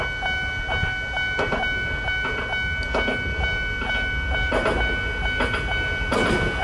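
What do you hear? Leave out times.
Japanese railway crossing warning bell (the "kan-kan" sound) ringing in a steady repeating rhythm as a Kominato Railway train passes.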